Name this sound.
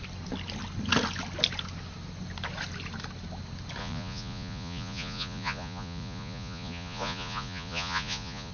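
water splashing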